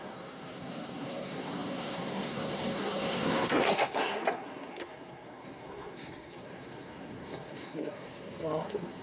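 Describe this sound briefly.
Manurhin MR73 revolver firing .38 Special rounds slow-fire.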